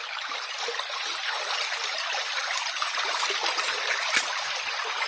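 Shallow river water rushing steadily over stones close to the microphone, with a few light ticks.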